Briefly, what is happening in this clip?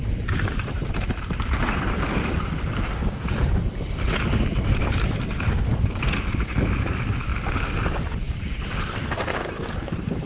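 Wind buffeting the microphone of a mountain bike's POV camera on a fast descent, over the rumble of tyres on dirt, with scattered clicks and rattles from the Specialized Enduro.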